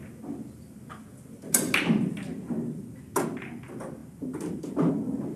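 Nine-ball break shot on a pool table: a sharp crack about one and a half seconds in as the cue ball smashes into the rack, then balls clacking off one another and the rails, with another sharp ball collision about a second and a half later.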